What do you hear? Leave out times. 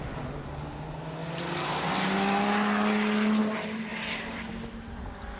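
Lotus Exige Sport 350's supercharged 3.5-litre V6 accelerating hard past the roadside, its pitch climbing through each gear and dropping at every upshift.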